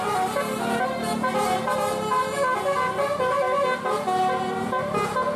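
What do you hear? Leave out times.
Bus telolet horn: a multi-tone air horn playing a quick stepping tune of several notes sounding at once, running on without a break.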